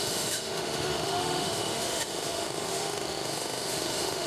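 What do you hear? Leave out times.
Two-stroke backpack brush cutter with a round metal blade, its engine running at high revs while cutting weeds.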